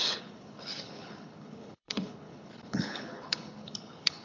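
A quiet breath in near the start, then a few sharp computer-mouse clicks in the last second and a half, over faint hiss.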